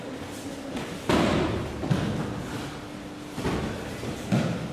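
Aikido partners being thrown and landing in breakfalls on the dojo mats: about four thuds, the loudest about a second in and the others spread through the rest.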